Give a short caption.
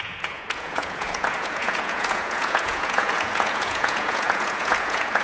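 Audience applauding.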